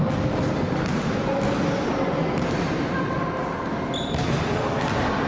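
Several basketballs bouncing on a sports-hall floor and striking the backboard and rim, a steady run of thuds from children's shooting practice.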